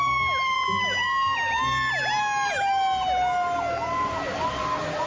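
Ladder fire truck's sirens sounding together: one siren yelps in fast dips and rises, about two to three a second, while a second siren tone glides slowly down in pitch.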